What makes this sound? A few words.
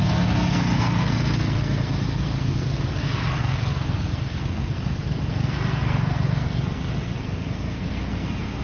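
engine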